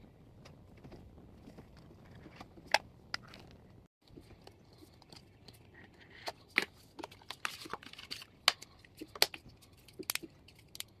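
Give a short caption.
Handling of a smartphone's cardboard box and its paper and plastic packaging: scattered taps and clicks.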